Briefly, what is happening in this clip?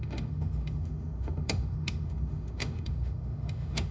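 Scattered small metallic clicks and taps of brake hard-line fittings being worked loose by gloved hands at a brake master cylinder, over a steady low hum.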